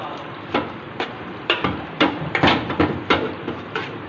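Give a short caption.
Noodles being stirred in a metal pot with a metal utensil, which clinks and scrapes against the pot at irregular moments, over a steady hiss.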